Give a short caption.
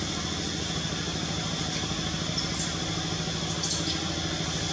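A steady droning hum, like an engine idling, runs throughout with no change in pitch.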